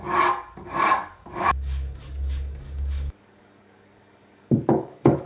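Three rubbing strokes of an abrasive stick over the hammered steel head of a hatchet, then a low hum for about a second and a half. Near the end, three sharp knocks in quick succession.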